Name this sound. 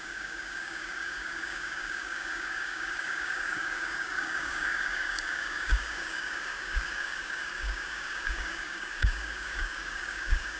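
ambience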